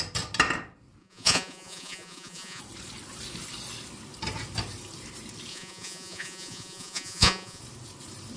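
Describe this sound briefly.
Gas-stove grates and burner parts being washed in a kitchen sink: repeated metal knocks and clatters against the sink under a steady hiss of running tap water.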